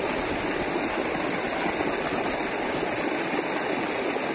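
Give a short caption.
Rocky mountain stream water running steadily over stones into a pool, a constant even rush with no breaks.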